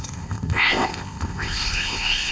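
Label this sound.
fishing reel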